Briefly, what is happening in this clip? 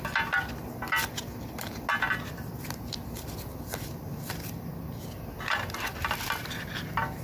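Pokémon trading cards and booster-pack wrappers being handled: scattered short crinkles and flicks in a few clusters, over a faint steady background.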